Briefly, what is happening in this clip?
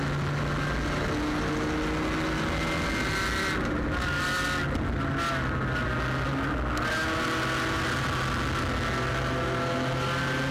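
Front-wheel-drive sport compact race car's engine heard from on board, running hard under racing load, its pitch rising and falling as the throttle is worked through the turns, over steady wind and road noise.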